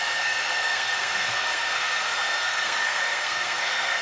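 Small 300-watt heat gun blowing steadily, a rush of air with a steady high whine, as it shrinks heat-shrink tubing over the soldered wire joint on an LED strip.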